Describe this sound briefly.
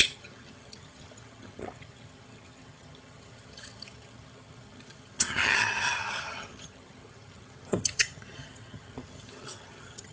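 Close-miked mouth sounds of chewing food: scattered wet clicks and smacks.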